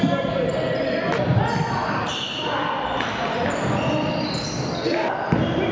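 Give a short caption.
Live game sound in a basketball gym: a basketball bouncing on the hardwood court amid indistinct voices of players and spectators, echoing in the large hall.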